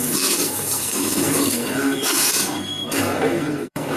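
Water running from a tap into a small washbasin, with three louder splashes as water is cupped up to the face.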